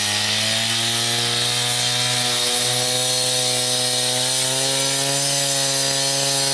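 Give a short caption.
Two-stroke gas-powered cut-off saw wet-cutting control joints into a fresh concrete slab, the engine running hard under load.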